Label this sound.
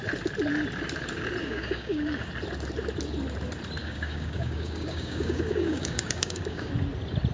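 pigeon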